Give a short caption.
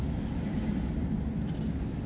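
Car driving slowly along a city street, heard from inside the cabin: a steady low rumble of engine and tyres on the road.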